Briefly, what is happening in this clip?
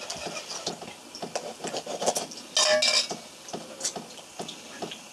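Crucian carp handled by hand in an enamel basin while being gutted: a scatter of small wet clicks and knocks of fish against the enamel.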